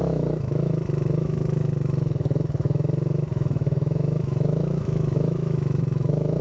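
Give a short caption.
Kawasaki Versys 650 parallel-twin motorcycle engine running at steady revs, a loud, even drone with a rapid pulsing throb.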